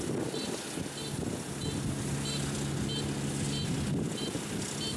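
Rice combine harvester's engine running steadily as it harvests rice, with a short high chirp repeating about three times every two seconds.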